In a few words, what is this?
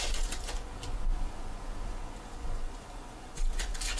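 card pack wrapper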